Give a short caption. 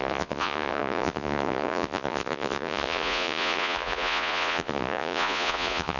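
Aerial fireworks shells bursting in a dense, continuous barrage, with many sharp bangs overlapping one another and no pause.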